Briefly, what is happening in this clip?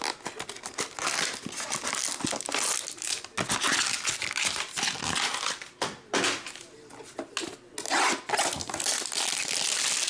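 Plastic trading-card hanger-pack wrappers being torn open and crumpled by hand: an uneven run of crinkling and ripping.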